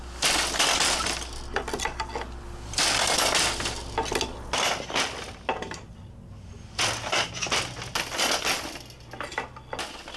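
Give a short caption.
Weaving on a loom.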